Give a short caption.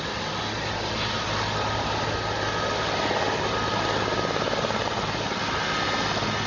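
Atlas Oryx helicopter hovering low while refilling its water bucket: a loud, steady rotor drone.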